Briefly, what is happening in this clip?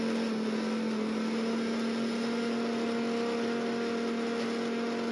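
Electric mixer grinder (mixie) running steadily at full speed, dry-grinding roasted cashews and almonds to a powder.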